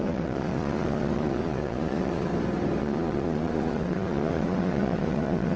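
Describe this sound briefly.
A passenger ferry's diesel engines running steadily with a droning hum as the boat manoeuvres alongside the pier.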